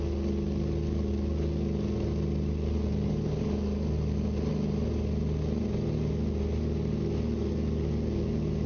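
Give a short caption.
Douglas DC-3's twin radial piston engines and propellers running steadily, heard inside the cabin as a loud, even, low drone.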